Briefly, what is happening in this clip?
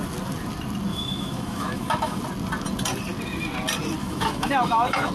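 Onion dosa batter and flatbreads sizzling on a hot flat griddle.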